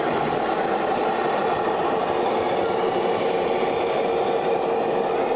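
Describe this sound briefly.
Radio-controlled model vehicle running.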